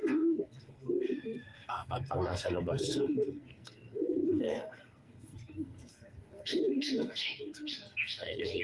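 Homing pigeons cooing: a run of short, low coos coming in separate bursts.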